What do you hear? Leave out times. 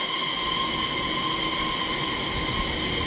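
TRA EMU3000 twelve-car electric express train moving along the station platform, its running gear giving a rumble under several steady high-pitched squealing tones.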